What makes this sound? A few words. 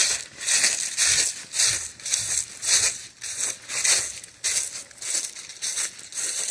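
footsteps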